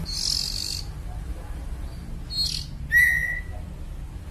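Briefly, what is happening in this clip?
Young Copsychus robin chicks (shama / magpie-robin fledglings) calling.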